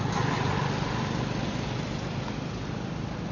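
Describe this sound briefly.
Background road traffic.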